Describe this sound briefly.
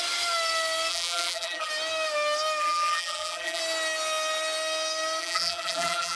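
Skil plunge router running while cutting a groove along a plywood scrap board: a steady high motor whine that wavers slightly in pitch as the bit works through the wood.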